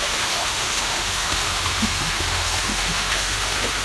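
Steady rush of river water, an even unbroken hiss.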